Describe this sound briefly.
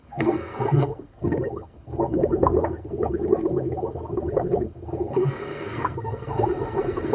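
Milk bubbling and gurgling steadily as air is blown through a drinking straw into a glass, broken several times by short breaths drawn through the nose.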